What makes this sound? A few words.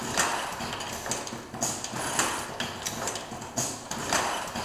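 machine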